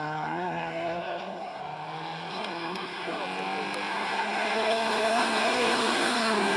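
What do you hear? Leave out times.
A small Group A5 hatchback's engine being driven hard through a slalom, its revs climbing and falling again and again as it works between the cones.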